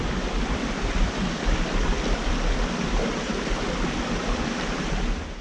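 Mountain brook rushing over rocks: a steady, even rush of water that drops away sharply near the end.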